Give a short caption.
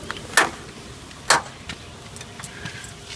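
Car door of a 2001 Suzuki Swift being opened and handled: a rustling clunk.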